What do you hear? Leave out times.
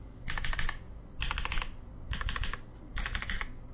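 Custom SINGA Jaguar tenkeyless mechanical keyboard with lubed vintage Cherry MX Black linear switches on an aluminium plate, GMK keycaps, no case liner.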